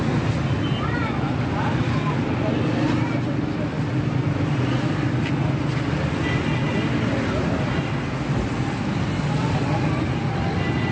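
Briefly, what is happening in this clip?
Steady low background rumble with indistinct voices mixed in.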